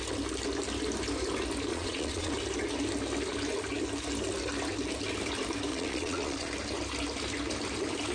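Water falling steadily from a small wall waterfall and a pipe outlet into a koi pond, a continuous splashing.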